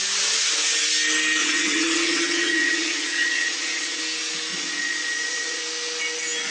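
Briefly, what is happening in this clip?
Woodworking power tools running on the wooden spar of a sailboat boom, in a string of short segments. Each cut brings a steady motor whine at a new pitch, with the noise of the tool on wood.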